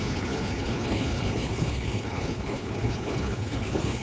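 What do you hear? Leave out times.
Odakyu 60000-series MSE Romancecar electric train rolling across a level crossing.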